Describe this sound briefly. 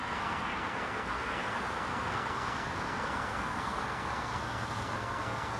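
Steady rushing roar of a four-engine Airbus A340's jet engines as it lands, mixed with road-traffic noise. The level stays even throughout, with no distinct touchdown or reverse-thrust surge.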